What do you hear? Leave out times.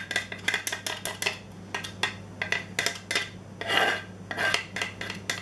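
Diced onion being scraped off a tilted wooden cutting board into a glass bowl: a quick, uneven run of scrapes and taps.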